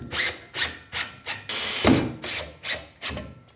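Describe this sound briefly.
Cordless drill-driver driving screws into plywood: a few clicks and knocks of handling.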